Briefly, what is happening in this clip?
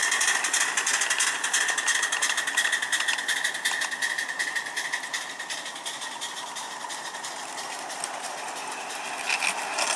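Miniature live-steam locomotive passing close by.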